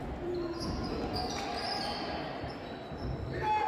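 Basketball game noise in a large echoing gym: sneakers squeaking on the hardwood floor and a ball bouncing, with players' voices, and a loud shout near the end.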